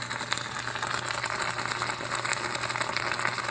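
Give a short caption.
A homemade water electrolysis cell, fed 240 V AC through a bridge rectifier and a charging choke, running with a steady electrical hum under a dense crackling, fizzing hiss as the water is heated and split into gas.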